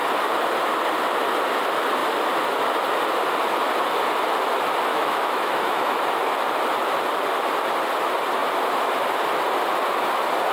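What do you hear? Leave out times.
Heavy rain pouring down, a steady loud hiss.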